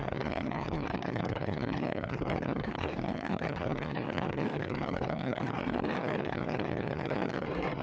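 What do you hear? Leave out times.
Steady wind rush over the microphone of a motorcycle at cruising speed, with the running of the Royal Enfield Meteor 350's single-cylinder engine underneath.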